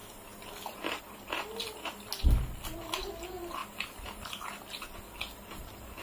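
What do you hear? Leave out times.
Close-miked eating: people biting and chewing raw cucumber and onion, with many crisp crunches and wet mouth sounds, and fingers working rice on metal plates.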